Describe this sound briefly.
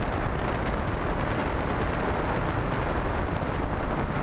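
Wind rushing over the onboard camera microphone of a HobbyKing SkyEye FPV plane in flight, with the drone of its electric motor and propeller underneath. The noise is loud and steady throughout.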